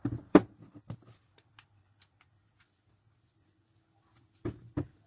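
Steel parts of a home-made engraver vise knock and clink together as they are handled and fitted. There is a sharp knock about half a second in and quiet through the middle, then a cluster of knocks near the end.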